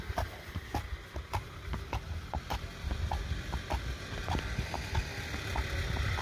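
Draft horse's hooves striking asphalt at a walk: a regular clip-clop, a sharp knock about every half second, over a steady low rumble.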